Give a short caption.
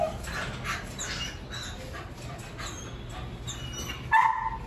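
Dogs whining and whimpering in short, pitch-sliding cries.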